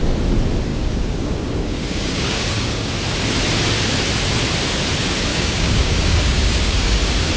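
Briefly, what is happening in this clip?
Large ocean wave breaking.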